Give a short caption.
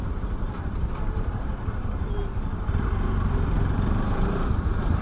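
A motorcycle riding through town traffic: a steady low rumble of its engine and of wind on the microphone, with other road traffic around it.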